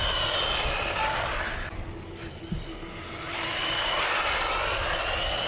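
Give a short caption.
Xinlehong RC car's electric motor and drivetrain whining, the pitch sweeping up and down over and over as the car speeds up and slows.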